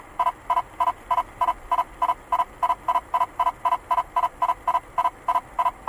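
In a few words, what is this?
radar detector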